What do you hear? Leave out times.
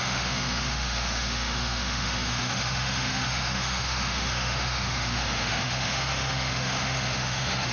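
Mini wheel skid-steer loader's engine running steadily.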